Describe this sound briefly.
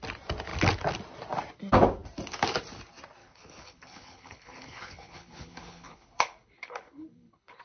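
Cardboard box and packaging being opened and handled: flaps pulled open, packing tape tearing, crinkling wrappers, and repeated sharp knocks and clicks of cardboard.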